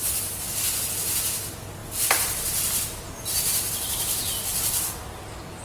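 Granulated sugar pouring from a bag into a glass bowl of melted butter: a soft, high hiss that breaks off twice and stops near the end. There is a single click a little over two seconds in.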